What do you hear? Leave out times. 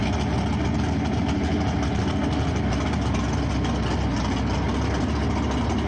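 Mountain-motor Pro Stock drag car's big-block V8 running loud and steady.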